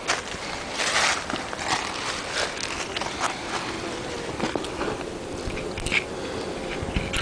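Scattered crackles, clicks and rustles of footsteps and close handling by the trunk. A faint steady hum, the honey bee colony inside the hollow live oak, comes in about halfway through as the camera reaches the hole.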